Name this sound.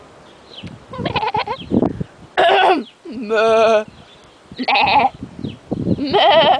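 sheep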